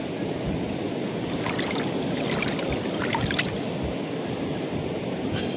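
Strong wind rumbling on the microphone over shallow seawater lapping around the waders' legs, with a few faint splashes or ticks about one and a half to three and a half seconds in.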